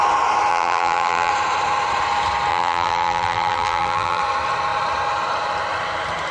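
HO-scale model train running past, the diesel locomotive's steady drone mixed with the cars' wheels rattling over the track, slowly fading as it moves away.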